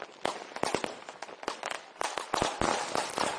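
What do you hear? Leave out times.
Fireworks and firecrackers going off in a continuous barrage: dense, overlapping bangs and crackles without a pause, mostly sharp and high with little low rumble.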